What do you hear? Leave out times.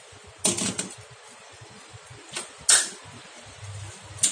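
A handful of short, irregular knocks and clicks as hands handle metal tools and a tire-sidewall vulcanizing press clamped on a car tire.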